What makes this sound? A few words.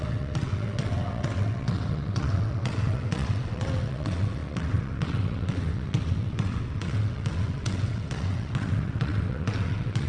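basketball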